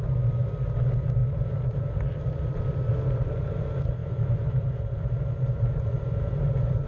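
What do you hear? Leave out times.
Onewheel electric skateboard riding over asphalt: its hub motor whines, and the pitch drifts slowly up and down with speed. Under the whine is a steady low rumble of the tyre rolling on rough pavement.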